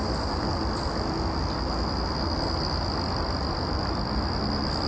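Insects trilling in one high, unbroken, steady pitch over a low rumble of outdoor background noise; the trill cuts off suddenly near the end.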